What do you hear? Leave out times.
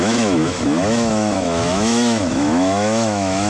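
Enduro dirt bike engine revving up and down over and over as the throttle is worked on a rough trail.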